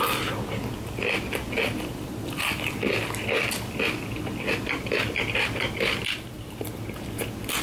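Close-miked crunchy chewing of a mouthful of chopped salad: irregular crisp crunches, a few each second, easing off briefly near the end.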